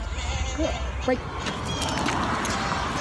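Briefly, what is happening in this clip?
A dog and its handler walking on a leash over a concrete sidewalk: scattered sharp clicks of steps and the dog's collar hardware, over a steady low rumble.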